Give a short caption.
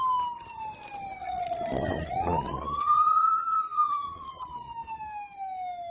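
A heavy engine runs steadily at one speed for most of the time.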